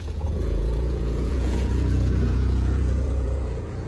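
A motor vehicle engine running, starting about half a second in, growing louder to a peak around two seconds in, then easing off.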